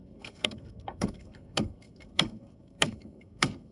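A machete chopping into a marlin's tail, six sharp, evenly paced strikes at about one and a half a second, hacking the tail off the fish.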